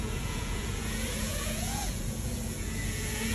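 FPV racing quadcopter's motors whining as it flies, the pitch rising and falling with throttle, climbing to a peak about one and a half seconds in and again near the end.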